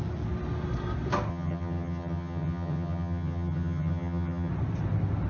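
Arc welder working on a BMX frame: a steady hiss with a low hum underneath, and one sharp click about a second in.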